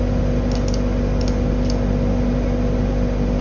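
Computer mouse button clicked about five times in the first half, light sharp clicks spaced a fraction of a second apart, over a steady low hum.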